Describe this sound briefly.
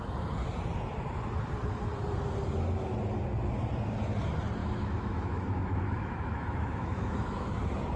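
Road traffic on a multi-lane road: a steady wash of car tyre and engine noise with a low rumble.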